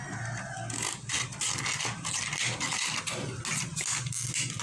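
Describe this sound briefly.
Scissors cutting strips into a thin plastic soft-drink bottle: irregular crisp snips and crackling of the plastic, with short pauses between cuts.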